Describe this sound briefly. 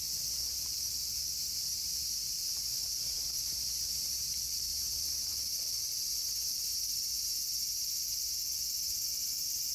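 Steady, high-pitched chorus of insects, a continuous shrill buzz that doesn't let up.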